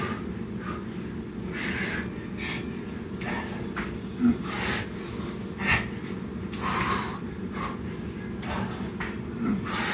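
A man breathing hard from exertion, with short, sharp breaths about every second or so, over a steady low hum.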